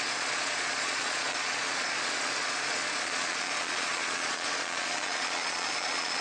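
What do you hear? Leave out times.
Yamaha Grizzly 450 ATV's single-cylinder four-stroke engine running under way.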